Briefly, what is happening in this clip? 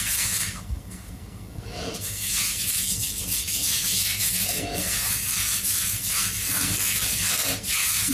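Hands rubbing shaving foam into a stubbled scalp: a soft, hissy rubbing that stops briefly a couple of times.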